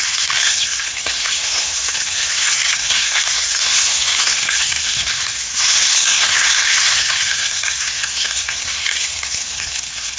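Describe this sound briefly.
Whole silver barb shallow-frying in hot oil in a wok, sizzling and crackling steadily. The sizzle swells louder at times as a ladle pours the hot oil over the fish.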